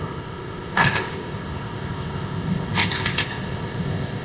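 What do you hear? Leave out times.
Metal food pots and chopsticks clinking and knocking.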